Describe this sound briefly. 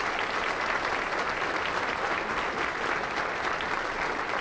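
Audience applauding steadily: many people clapping together in a sustained wash.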